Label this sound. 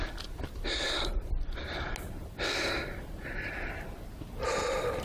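breathing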